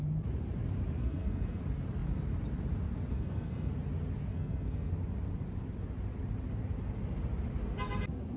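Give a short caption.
City road traffic.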